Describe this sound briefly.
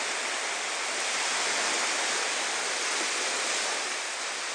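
Steady, even wash of sea surf breaking nearby, with no distinct events.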